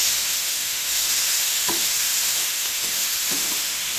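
Chopped onions sizzling in hot oil with whole cumin and coriander seeds in a frying pan, stirred with a wooden spatula that scrapes the pan a few times.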